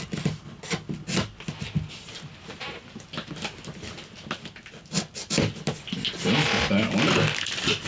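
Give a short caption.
Hands working a large cardboard shipping box open: scattered clicks, scrapes and rustles of cardboard and packing tape, with a longer burst of louder rustling and scraping late on.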